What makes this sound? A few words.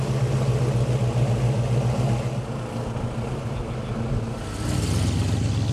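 car engine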